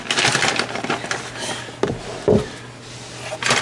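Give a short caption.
Scattered clicks, rustles and light knocks of kitchen handling.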